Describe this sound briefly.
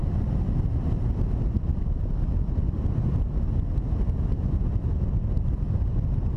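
Wind from the hang glider's flight rushing over the camera's microphone: a steady, loud, low wind noise that does not let up.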